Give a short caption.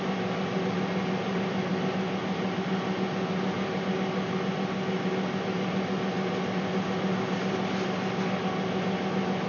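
Steady hum of a running TRS-80 Model 16B computer, its cooling fan and power supply giving a constant low tone over a light hiss.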